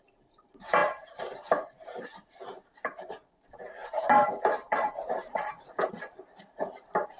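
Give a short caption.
Wooden spoon stirring flour and beef stock into a thick paste in a metal saucepan, knocking and scraping against the pan in quick, irregular strokes.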